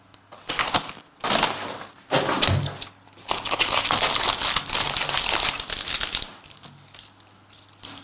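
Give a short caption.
Foil-wrapped trading card packs and their cardboard hobby box being handled: packs crinkling and rustling as they are lifted out and stacked. The sound comes in two long stretches with a few short bursts between.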